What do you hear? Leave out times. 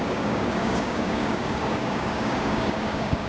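Ducati Monster 821's 821 cc L-twin engine idling steadily through aftermarket twin carbon-fibre silencers.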